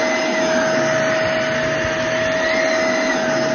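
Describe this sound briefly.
Shark vacuum cleaner running steadily over carpet: a constant motor tone with a fainter higher sound that wavers in pitch.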